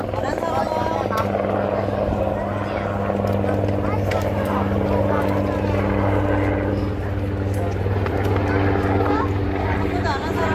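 A steady, low machine hum with a constant pitch, with faint voices chattering in the background.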